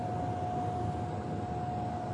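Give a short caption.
Snow-making machine running steadily: a constant whine over an even rushing noise as it blows out powdery snow.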